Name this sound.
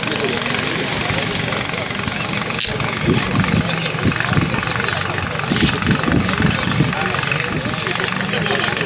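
rally car engine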